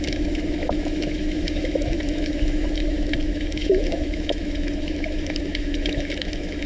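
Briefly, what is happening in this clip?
Underwater ambience picked up by a submerged camera: a steady muffled water hum, peppered with faint scattered clicks and crackles.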